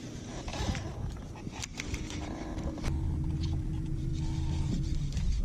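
Baitcasting reel clicking into gear with a few sharp clicks about one and a half seconds in, then a steady whirring hum as line is reeled in against a bass that struck the frog lure.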